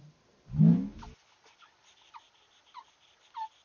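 A dog whimpering: three or four short, high whines, each falling in pitch, after a brief low voiced sound about a second in.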